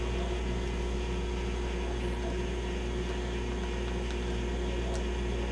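Steady low electrical mains hum under a faint even hiss.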